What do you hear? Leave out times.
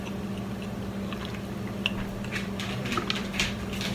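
A person chewing fried chicken breast with the mouth mostly closed.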